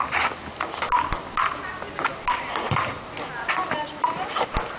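Table tennis ball clicking in an irregular stream of sharp knocks off rubber paddles and an outdoor concrete table during a rally, each with a short bright ring.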